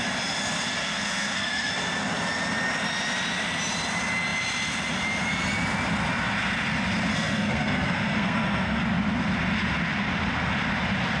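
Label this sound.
jet engine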